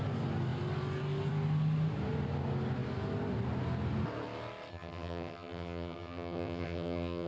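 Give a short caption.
Vintage Can-Am sports racing cars' engines accelerating as they pass, several at once, their pitch rising again and again through the gears.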